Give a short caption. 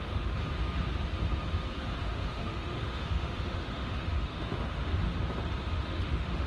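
Osaka Monorail train running on its rubber tyres along the guideway beam, heard from inside the front car: a steady low rumble with a faint, steady high tone running through it.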